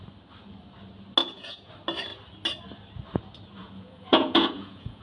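A metal spatula striking and scraping against a metal karai (wok) in about six sharp clinks, starting about a second in. Under them is the faint steady sizzle of cumin seeds frying in hot oil.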